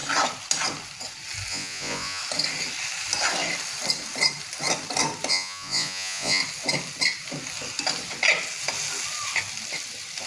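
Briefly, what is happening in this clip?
Masala egg bhurji (spiced scrambled eggs) sizzling as it fries in a nonstick kadai, with a spatula stirring and scraping against the pan in quick, irregular strokes.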